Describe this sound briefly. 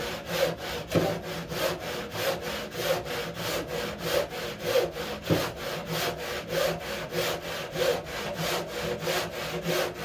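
Hand saw whose teeth cut on both the push and the pull, crosscutting through wooden table legs clamped side by side.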